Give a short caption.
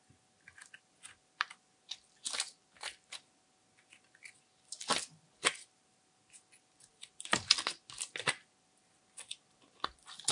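Thin plastic compartment tray clicking and crackling in scattered clusters as it is flexed and squeezed to pop out blocks of coloured clay, with taps as the pieces and tray meet the glass dish. A faint steady hum runs underneath.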